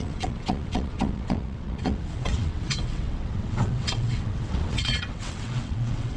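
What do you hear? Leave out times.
A cleaver chopping vegetables on a thick wooden chopping block.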